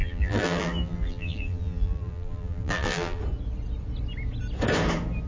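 Plastic parts of a toy tractor model clattering as they are handled and fitted: three short noises about two seconds apart, over a low steady hum.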